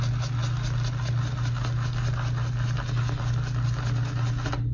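Boar-bristle shaving brush (Semogue 2000) being swirled and rubbed on a soft shaving-soap puck, a steady scratchy brushing as it loads more soap for lather; the scratching stops near the end. A steady low hum runs underneath.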